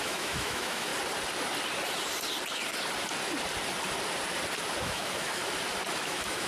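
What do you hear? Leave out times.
Small rocky stream flowing steadily, an even rush of running water.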